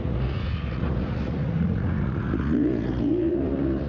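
Dirt bike engine racing, heard from the bike itself. It runs at high revs, then from about halfway rises and falls in pitch several times as the throttle is worked.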